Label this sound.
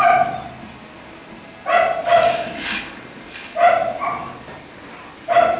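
dog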